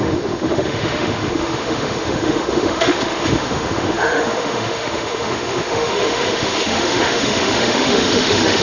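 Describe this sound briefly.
Polish EN57 electric multiple unit, two units coupled, pulling into the platform and slowing to a stop. The running noise grows louder as it nears.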